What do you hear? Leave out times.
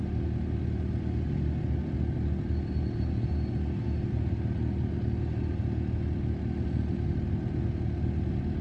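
Freight train cars rolling past in a steady low rumble, heard from inside a car's cabin.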